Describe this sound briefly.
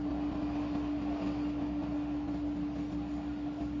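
A steady machine hum held at one constant pitch, with faint rustling and scraping of hands working calipers on a steel bar.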